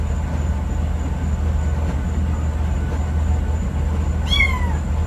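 A kitten gives one short, high-pitched meow that falls in pitch, about four and a half seconds in.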